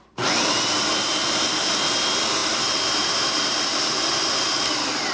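Food processor motor starting up about half a second in, its whine rising to a steady high pitch as the blade grinds a full jar of mushrooms, chickpeas and vegetables into a paste, then winding down near the end as it is switched off.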